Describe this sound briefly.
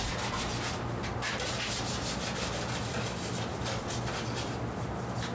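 Hand wiping and rubbing over the plastic engine cover and trim of the engine bay, a continuous low scrubbing as a ceramic detailer is worked onto the parts.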